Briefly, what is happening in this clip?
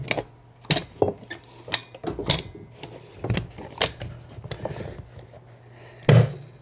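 A carpet knee kicker bumped to stretch a stair runner tight on the landing: a few sharp thumps.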